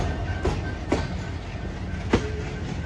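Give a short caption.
Passenger train running behind WDG3A ALCO diesel locomotives: the steady low note of the locomotives' diesel engines under the clatter of wheels over the rails.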